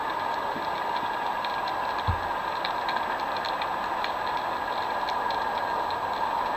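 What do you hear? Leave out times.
Underwater ambience.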